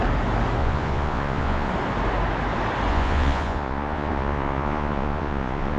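Steady road traffic noise: cars driving past on a multi-lane street, a continuous rush of tyres and engine hum.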